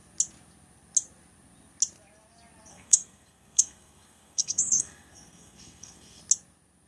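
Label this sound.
flowerpecker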